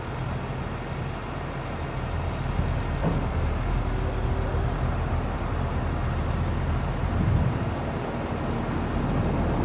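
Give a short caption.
2001 GMC C7500 digger derrick truck running, with a steady whine from the hydraulics over the engine as the boom is raised and extended.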